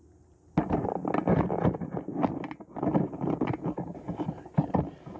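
Handling noise: dense, irregular rustling and knocking that starts about half a second in and dies away near the end.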